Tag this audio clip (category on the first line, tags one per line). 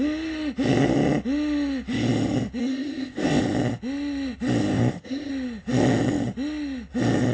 Sound effects > Human sounds and actions
Blue-Snowball
breath
gasp